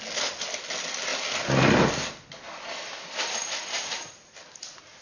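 Dry cereal poured from a cardboard box into a ceramic bowl, the pieces rattling and clinking against the bowl, with a louder burst about two seconds in.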